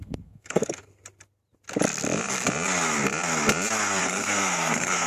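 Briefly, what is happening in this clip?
Kawasaki KX60 two-stroke dirt bike.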